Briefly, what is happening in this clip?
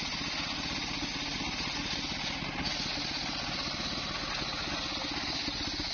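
Engine-driven mobile circular sawmill running steadily as its large blade rips a coconut trunk lengthwise into planks: a continuous engine drone with the blade's steady high tone over it.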